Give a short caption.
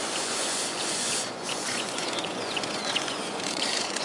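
Birds chirping in short repeated calls over a steady outdoor hiss, with a few brief bursts of handling noise from the landing net.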